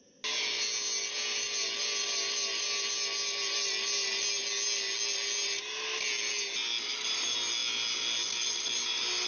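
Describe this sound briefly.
MIG welder arc crackling and hissing on a quarter-inch steel truck frame rail.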